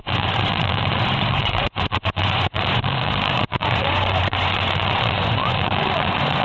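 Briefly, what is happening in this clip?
Demolition derby cars' engines running and revving loudly in a steady mass of noise.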